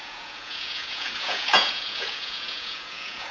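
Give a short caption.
Kitchen sink faucet running steadily while a cat is rinsed under it.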